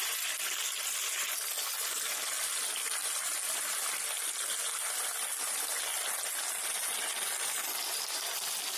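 Chicken pieces sizzling steadily in mustard oil and masala in an open kadai, at the kosha stage where the oil has separated from the spice paste.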